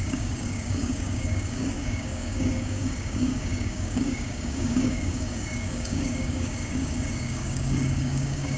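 Calico mother cat purring as her kittens nurse: a steady low rumble that swells and eases in a slow, even rhythm.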